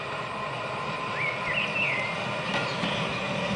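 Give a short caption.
Vintage electric tramcar of the Trieste–Opicina line approaching on its track, its motor hum and wheel noise growing steadily louder.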